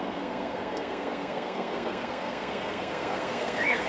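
A train approaching from a distance: a steady, even rumble with a faint low hum beneath it. A short high chirp sounds near the end.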